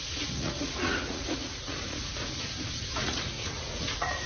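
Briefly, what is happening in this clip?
Piglets in a wet concrete pen.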